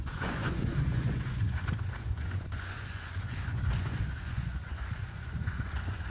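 Skis scraping and sliding over packed snow, with steady wind rumble on the phone's microphone.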